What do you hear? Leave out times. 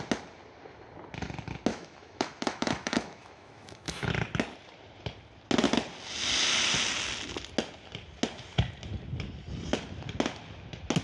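Fireworks going off: a rapid, irregular run of sharp bangs and crackles, with stretches of dense crackling hiss.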